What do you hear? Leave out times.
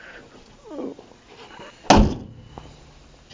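The hood of a 1985 Oldsmobile Cutlass slammed shut.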